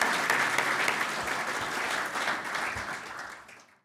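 Audience applauding, a few sharp claps standing out in the first second or so, then fading away and cutting to silence just before the end.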